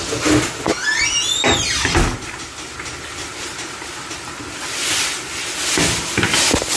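Chin chin dough pieces deep-frying in hot oil in a wok, a steady sizzle, while a plastic slotted spoon stirs them. The spoon scrapes with squeaky rising sounds about a half to one and a half seconds in and knocks against the wok a few times.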